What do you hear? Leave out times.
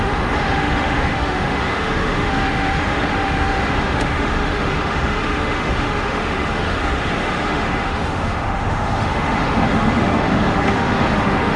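Vehicle engines and road traffic running steadily.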